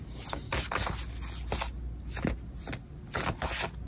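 Tarot deck being shuffled by hand: faint, irregular flicks and rustles of cards.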